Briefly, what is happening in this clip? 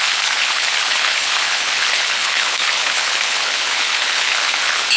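Water drops pattering steadily on forest leaves after rain, with scattered sharper single drips.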